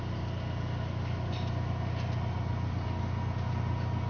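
2007 Ford Fiesta engine idling steadily, a low even hum. The fuel-pump wire that an anti-theft blocker had been cutting has been rejoined, so the engine keeps running instead of stalling.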